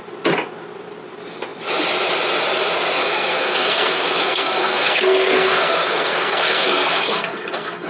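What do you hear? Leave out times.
Kitchen sink tap running in two spells.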